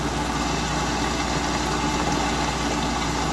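Covered frying pan of chicken and broccoli simmering under its glass lid: a steady, muffled hiss with a low hum beneath it.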